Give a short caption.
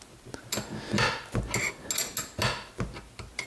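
Irregular metallic clicks and clinks of an 11 mm ring spanner being fitted onto a nut and turned to tighten it.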